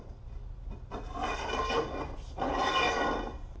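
A metal pipe scraping as it is slid through the motorcycle's frame, in two long strokes with a ringing tone from the pipe.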